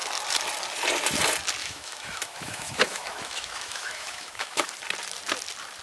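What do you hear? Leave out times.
Scattered knocks, clicks and scrapes of black plastic tubing being handled and fed down a well by hand, with faint voices in the background.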